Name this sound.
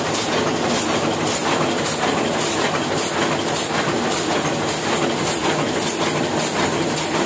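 printing press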